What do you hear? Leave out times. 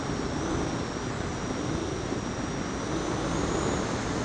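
Engine of a giant-scale (75%) RC Piper Cub model airplane, recorded on board in flight, running at a steady speed.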